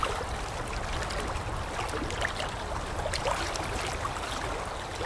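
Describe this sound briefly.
Dental suction and air equipment hissing with a watery gurgle, swelling in several bursts.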